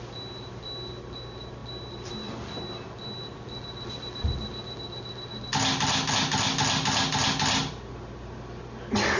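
Phone camera self-timer counting down with short high beeps that quicken and run into one steady tone, then a rapid burst of about ten shutter clicks as the phone takes a burst of photos.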